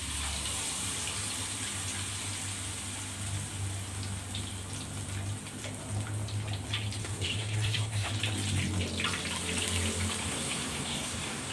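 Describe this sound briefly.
Battered catfish pieces going into hot oil in a wok.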